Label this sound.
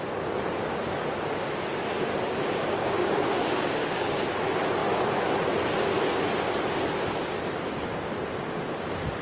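ocean waves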